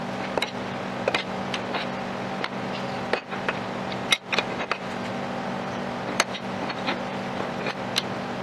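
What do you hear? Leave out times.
Light wooden clicks and knocks of walnut strips being shuffled and set side by side on a wooden workbench, irregular and sharp, over a steady low hum.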